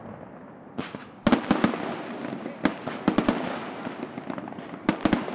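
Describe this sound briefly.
Aerial firework shells bursting in a display.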